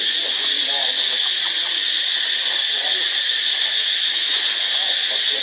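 A steady, high-pitched insect drone from the forest, with short, lower, wavering calls repeating beneath it. The drone cuts off suddenly near the end.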